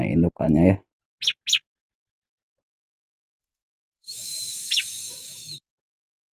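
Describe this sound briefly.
Bar-winged prinia (ciblek) calling.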